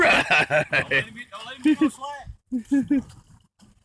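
Men talking and chuckling, with the voices trailing off near the end.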